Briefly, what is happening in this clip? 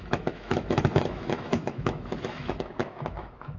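Fireworks finale.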